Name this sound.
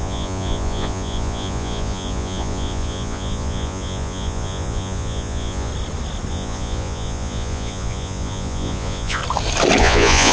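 fish splash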